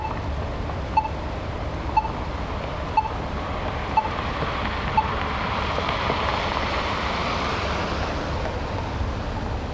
S Clinton St, Iowa City, IA, USA - Intersection
footsteps, traffic, traffic signals. recorded on H4N zoom recorder